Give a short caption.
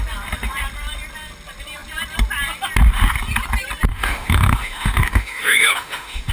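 Bumps and rubbing on a GoPro helmet camera as it is handled and passed over, in irregular clusters early and again late, with people talking in the background.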